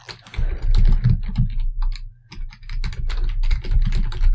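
Typing on a computer keyboard: quick, irregular keystrokes with a short pause about two seconds in, as a web address is typed.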